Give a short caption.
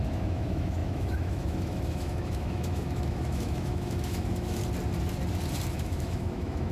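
Steady hum and rumble inside a Kawasaki C151 MRT train car standing at a station with its doors open.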